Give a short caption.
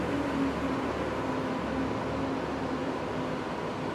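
Zamboni ice resurfacer's engine running steadily.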